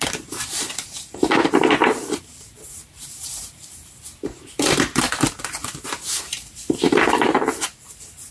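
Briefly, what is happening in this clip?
A deck of tarot cards being shuffled by hand.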